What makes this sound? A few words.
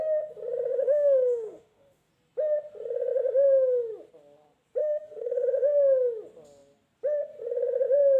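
dove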